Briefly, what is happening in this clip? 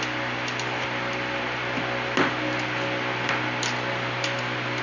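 Scattered sharp clicks and light taps of fingers pressing the main flex cable and its connectors into place inside an opened Samsung Galaxy A21s smartphone. There are about seven.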